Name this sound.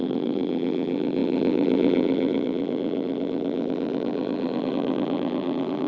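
RC truck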